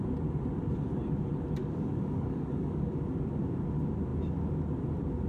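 Airbus A320 cabin noise in flight: a steady, deep rush of engines and airflow heard from a window seat, with a faint steady whine running through it. There is a single light click about one and a half seconds in.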